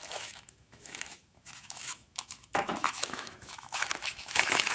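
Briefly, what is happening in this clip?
Plastic shrink wrap being slit with a pocketknife and pulled off a cardboard box.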